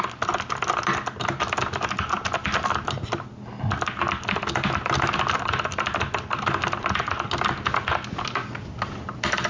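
Fast, continuous typing on a Keychron mechanical keyboard with clicky switches, only some of which are lubed. There is a brief pause about three and a half seconds in.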